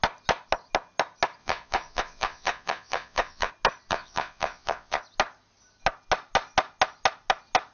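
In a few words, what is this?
hammer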